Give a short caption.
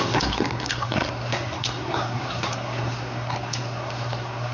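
Slime being pressed and squished by fingers, giving irregular sticky clicks and crackling pops.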